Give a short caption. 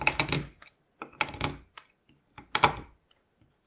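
A wire whisk creaming butter and sugar in a glass bowl: a steady scratchy rustle with small ticks against the glass.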